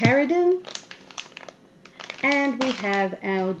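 A woman talking in a small room, with a run of short clicks and crinkles in the gap between her phrases as product bottles and packaging are handled.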